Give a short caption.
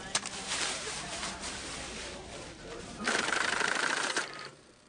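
A thin plastic shopping bag rustling and crinkling in irregular stretches as it is handled to bag pill bottles, under the murmur of voices in the room.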